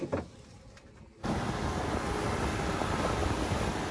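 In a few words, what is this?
boat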